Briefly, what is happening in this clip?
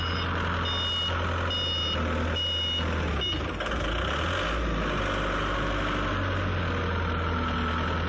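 Forklift engine running, its speed rising and falling as it works.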